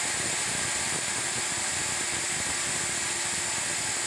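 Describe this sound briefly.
Sawmill band resaw running and ripping long timber boards lengthwise, a steady high hiss over a constant low hum.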